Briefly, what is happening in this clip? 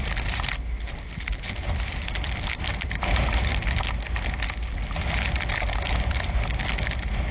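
Ride noise from a recumbent trike rolling over snow and slush: a steady hiss and low rumble of tyres and motion.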